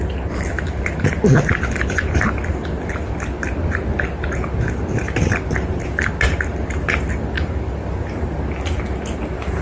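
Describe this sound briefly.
A French bulldog gnawing on a deer antler: irregular hard clicks and scrapes of teeth on antler.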